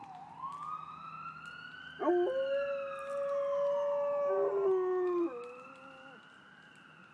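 A chocolate Labrador retriever howls along with a siren that rises and falls slowly throughout. About two seconds in, the dog lets out a long howl, the loudest sound here. It holds one pitch, drops lower near its end, and is followed by a shorter howl.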